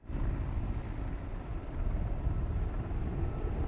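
Steady drone of a firefighting aircraft's engines overhead, with a heavy low rumble, starting suddenly a quarter second in.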